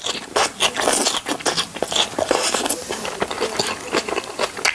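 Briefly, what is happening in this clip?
Close-miked chewing of a large mouthful of food, with many quick wet clicks and crunches from the mouth. The mouthful includes fresh green sprouts, eaten alongside kimchi-cheese sweet-and-sour pork.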